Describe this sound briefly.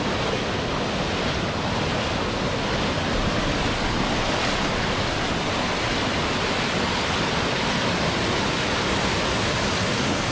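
Small waterfalls and rocky stream cascades rushing over boulders into pools: a steady, loud wash of falling water.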